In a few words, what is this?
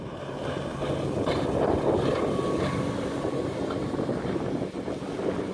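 outboard motor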